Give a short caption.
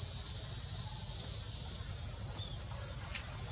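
Steady, high-pitched insect chorus droning without a break.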